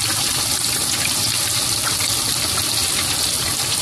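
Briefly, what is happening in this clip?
Coated chicken pieces deep-frying in hot oil: a steady hiss of bubbling oil with many small crackles and pops.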